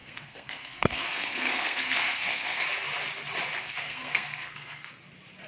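A sharp click, then carbonated cola fizzing and hissing for about four seconds before it dies away: the foam from Mentos dropped into Coca-Cola inside a pork intestine.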